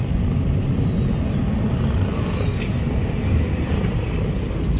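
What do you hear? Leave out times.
Grey-and-white cat purring steadily, close up, while it is being stroked.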